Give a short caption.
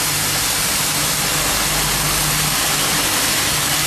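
Steady rushing hiss of an electric fan blowing hard across the grill, mixed with the sizzle of cevapcici frying on a hot electric grill grate.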